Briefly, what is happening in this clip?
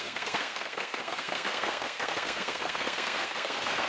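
A tightly packed bundle of a few hundred bottle rockets going off together.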